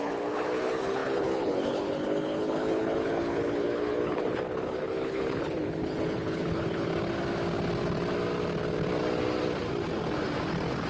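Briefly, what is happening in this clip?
Ford Mustang 5.0 V8 with cat delete and X-pipe at full throttle, heard from inside the cabin. Its pitch climbs through the gears.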